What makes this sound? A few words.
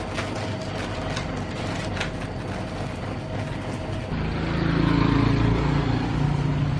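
engine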